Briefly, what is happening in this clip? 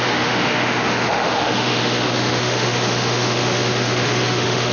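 Cabin noise of a Cessna 210 in flight: its six-cylinder piston engine and propeller running steadily, a constant low hum with a loud rush of air over it.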